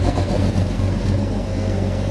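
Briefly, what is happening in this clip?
Steady low hum of a car engine idling close by, with a light wash of road noise over it.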